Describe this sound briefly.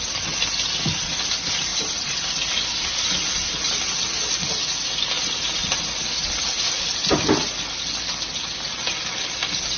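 Chopped onions sizzling in hot annatto oil in a nonstick frying pan as they sauté, stirred with a silicone spatula. A steady hiss with a few light knocks of the spatula against the pan.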